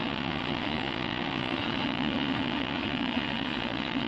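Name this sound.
milling machine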